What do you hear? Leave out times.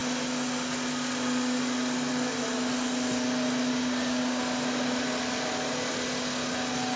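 Zhan Fei SDC-1500 CNC mortising machine running, its spindle motors giving a steady hum with fainter higher tones over a constant hiss.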